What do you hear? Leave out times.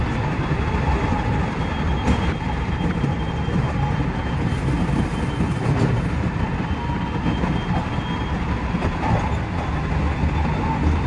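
JR West 207 series electric train running at speed, heard from inside the driver's cab: a steady rumble of wheels on rail, with faint tones drifting in and out above it.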